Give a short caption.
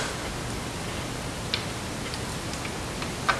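Screwdriver working a screw on the printer's frame.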